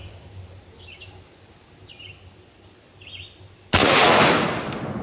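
A .72-calibre Zeus big-bore PCP air rifle firing a single 525-grain hollow-point slug about four seconds in: one sharp, loud report that trails off over about a second. Faint bird chirps before the shot.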